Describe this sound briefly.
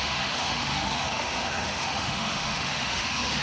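A steady low engine hum, like a diesel running at idle, with faint voices in the background.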